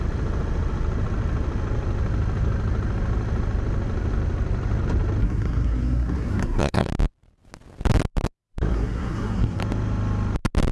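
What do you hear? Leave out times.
Wind and road noise on a bicycle-mounted action camera's microphone, with frequent sharp knocks from the mount shaking over the road.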